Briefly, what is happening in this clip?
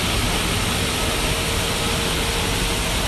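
Johnston VT652 road sweeper working: a steady rushing noise of its engine and suction over a low rumble, with a hum that wavers in and out, growing gradually louder.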